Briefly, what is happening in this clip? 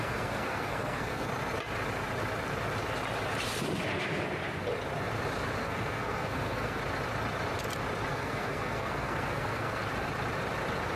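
Heavy diesel truck engines running steadily at a truck-mounted crane at work.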